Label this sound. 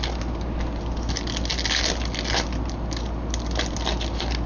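card pack wrapper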